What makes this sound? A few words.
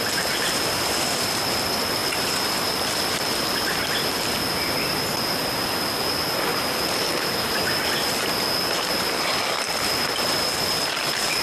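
leaves rustling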